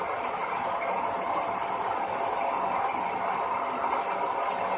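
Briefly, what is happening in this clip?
Tyre stretch wrapping machine running: its rotating ring carries the film roll round the tyre with a steady mechanical clatter.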